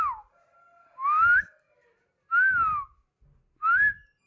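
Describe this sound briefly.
Shih Tzu whining.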